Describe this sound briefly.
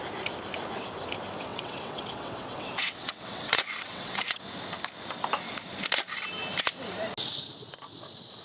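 Clicks and knocks of a large-format view camera being handled as a brass Dallmeyer Petzval lens is fitted to its lens board.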